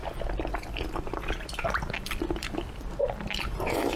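A person eating noodles in broth, slurping and chewing with irregular short wet mouth sounds.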